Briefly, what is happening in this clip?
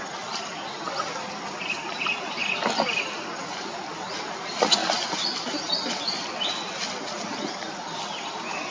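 Birds chirping in short, scattered high calls over steady outdoor background noise.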